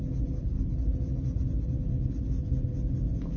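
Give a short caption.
Colored pencil scratching on a coloring-book page while small white spots are filled in with dark brown.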